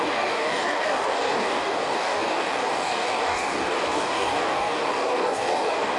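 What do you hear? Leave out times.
Express train coaches passing close at speed: a loud, steady rush of wheel and rail noise with occasional sharp clacks.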